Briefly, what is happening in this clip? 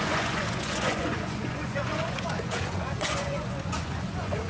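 Ice cubes clattering and drink sloshing as a large plastic tub of iced drink is stirred and scooped with a long plastic ladle, with scattered sharp clicks of ice. Chatter of people in a crowd runs underneath.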